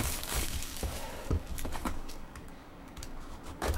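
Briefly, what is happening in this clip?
Plastic shrink-wrap on a sealed trading-card box crinkling and tearing as it is handled and slit open with a utility knife.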